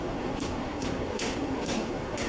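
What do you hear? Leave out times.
Straight knitting needles clicking against each other as stitches are worked: about eight short, sharp clicks at irregular intervals.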